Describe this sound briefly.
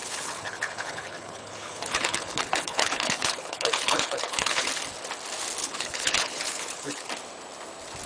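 Plastic treat packaging rustling and crinkling in short, irregular bursts as it is handled and opened.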